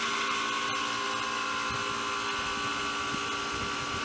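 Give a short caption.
Running HVAC/refrigeration equipment beside the sight glass: a steady machine hum and whine made of several held tones, cutting in abruptly.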